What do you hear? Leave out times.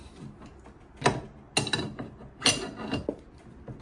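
Wrench clicking and clinking on the metal fitting as a pressure transducer is unscrewed from an espresso machine's hot water spout.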